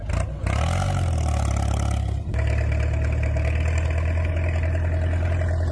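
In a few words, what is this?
RC truck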